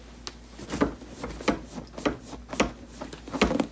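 Irregular clicks and light knocks from the metal frame of a classic Volkswagen Beetle front seat being handled as the backrest is fitted onto the seat bottom and the seat is shifted about.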